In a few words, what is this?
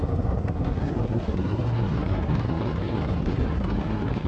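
motorcycle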